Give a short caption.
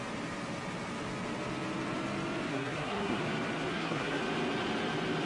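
Hydrofoil's gas turbine running up under the throttle for takeoff: a steady whine over a rumble, its tones slowly rising in pitch as it grows a little louder.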